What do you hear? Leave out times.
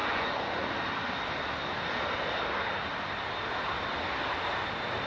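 Jet airliner engines running.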